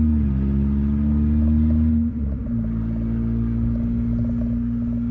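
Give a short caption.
Chevrolet Corsa car engine with an open exhaust diffuser, accelerating.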